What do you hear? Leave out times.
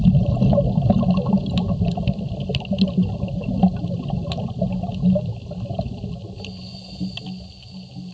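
Underwater sound.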